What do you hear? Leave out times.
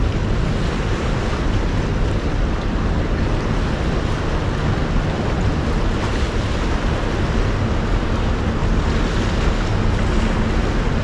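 Steady rush of sea and wind from a cruise ship at sea, with wind buffeting the microphone and a faint low hum underneath.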